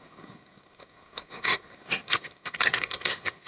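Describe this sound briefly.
Matches being struck to light a fire of dry palm leaves and coconut husk: faint scattered clicks and scratches.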